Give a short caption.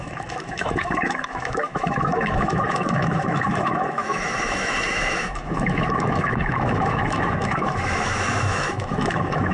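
Underwater sound of a scuba diver breathing through a regulator: continuous gurgling of exhaled bubbles.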